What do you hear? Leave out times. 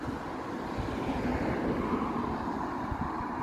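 Road traffic.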